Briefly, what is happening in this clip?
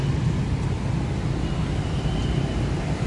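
Steady low rumble of ambient noise.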